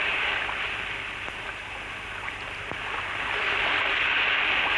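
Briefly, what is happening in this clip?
Sea waves breaking on the shore.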